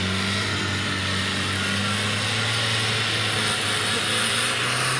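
Off-road 4x4's engine running hard under load as the vehicle claws out of a deep mud pit, a steady drone whose pitch slowly rises from about halfway through.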